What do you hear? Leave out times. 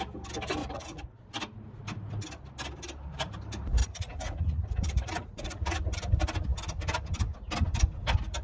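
Blue ratchet tie-down strap being threaded over a tyre and cranked tight: the webbing rubs and is tugged, with a few sharp louder pulls.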